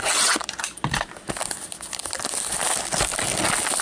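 Box cutter slicing the plastic shrink wrap of a sealed trading-card box, with a short hiss near the start, then the cellophane crinkling and crackling steadily as it is torn and pulled off.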